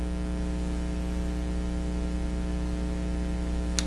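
Steady low electrical mains hum in the recording, unchanging throughout, with no other sound over it.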